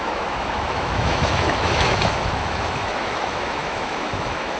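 Shallow river running over stones, a steady rush of water. A louder stretch of low rumble with a few sharp crackles comes about one to two seconds in.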